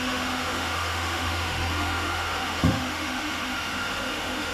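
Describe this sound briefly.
Electric orbital car polisher running steadily on paintwork during a medium-cut polishing stage: an even motor whirr with a low hum and a thin whine.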